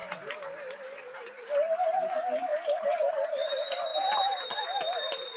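A standing audience applauding with scattered claps. Over it runs a held mid-pitched note with strong, even vibrato that gets louder about one and a half seconds in and splits briefly into two lines. A thin, steady high whistle joins near the end.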